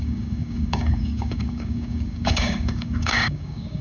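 Light plastic clicks and handling noises from a GoPro action camera and its battery being handled, with two sharper clicks about two and a half and three and a quarter seconds in. A low steady hum runs underneath.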